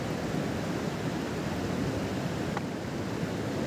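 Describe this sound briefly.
Fast-flowing mountain river rushing steadily.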